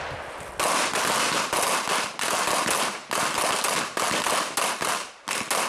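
Handgun fired in a rapid string at bowling-pin targets, the sharp shots following about three a second from about a second in, unevenly spaced and sometimes close together.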